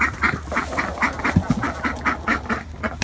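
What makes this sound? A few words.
duck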